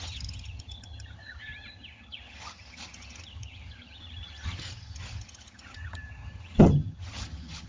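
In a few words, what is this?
thump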